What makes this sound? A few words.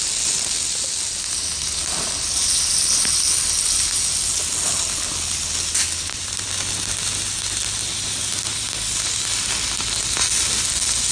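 roasting meat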